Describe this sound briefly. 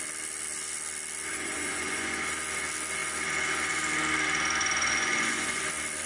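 Sieg SX2P mini-mill running a 6 mm four-flute end mill, cutting out the inside corners of a part: a steady motor whine with cutting noise.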